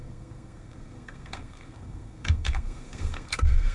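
Keystrokes on a computer keyboard: a few faint scattered key presses, then a quick run of sharper ones in the second half, the loudest near the end.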